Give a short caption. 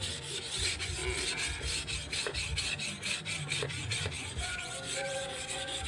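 A88-steel golok blade being sharpened by hand on a whetstone.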